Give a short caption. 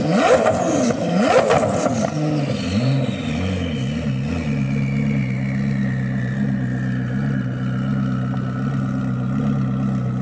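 Koenigsegg Jesko's twin-turbo V8 under hard acceleration, its pitch climbing and dropping back with each quick gear change.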